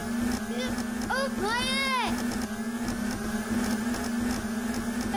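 A voice making several rising-and-falling swooping "whoo" sounds over a steady buzzing hum. Both stop abruptly at the very end.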